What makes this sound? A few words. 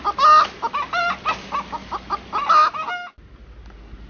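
chicken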